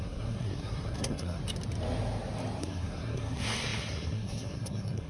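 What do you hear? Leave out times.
A few light metallic clicks and taps as small fittings are handled on a steel swing-chair frame, over a steady low hum.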